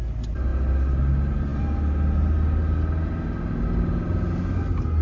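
Car driving on a paved road, heard from inside the cabin: a steady low rumble of engine and tyre noise.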